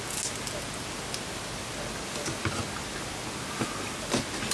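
Scattered faint clicks and light scrapes of a metal pry tool and fingers against an iPhone 5C's case and glued-in battery as the battery is levered up against its adhesive strips; the loudest click comes near the end.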